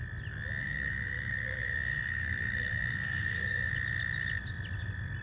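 Frogs calling: one long, steady, high-pitched trill, loud from about half a second in until near the end, over a fainter continuous trill from other frogs.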